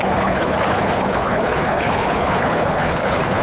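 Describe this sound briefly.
Steady outdoor rushing ambience of wind and rippling water, with a faint low hum that fades in and out.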